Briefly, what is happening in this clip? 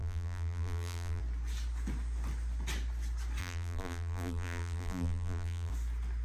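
Scattered thuds, slaps and scuffs of two people sparring in padded gloves on foam mats: strikes and footwork at irregular intervals.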